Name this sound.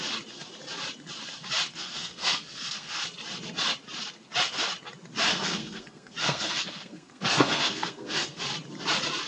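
scraping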